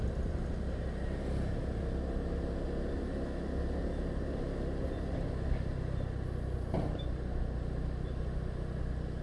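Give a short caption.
Motor scooter running along a town street at low speed.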